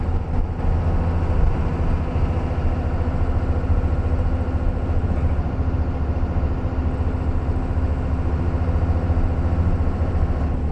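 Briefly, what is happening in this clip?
Engine and road noise of a moving vehicle heard from inside its cabin: a steady low drone.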